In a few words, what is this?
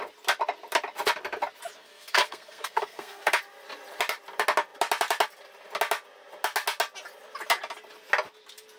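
power saw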